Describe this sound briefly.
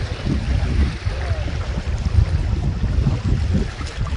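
Wind buffeting the microphone in a steady, gusty rumble, over small lake waves lapping at the shoreline.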